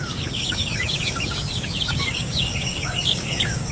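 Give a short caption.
A flock of young chickens peeping without a break, many short falling peeps overlapping.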